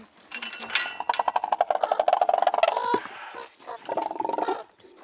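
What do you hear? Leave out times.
A metal-framed mesh enclosure gate opened by hand.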